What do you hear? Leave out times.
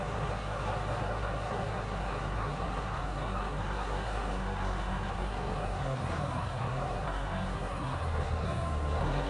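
Off-road 4x4's engine running steadily, heard from on board as the vehicle drives, with a steady higher tone above it.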